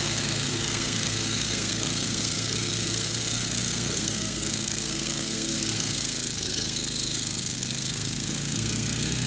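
Wolf-Garten ride-on mower's engine running steadily under load while its deck cuts through tall, wet grass.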